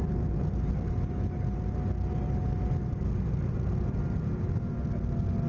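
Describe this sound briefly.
Cabin noise inside an Embraer E-190 on its landing approach: a steady low rumble of airflow and the twin turbofans, with a thin steady whine over it whose pitch shifts slightly a few times.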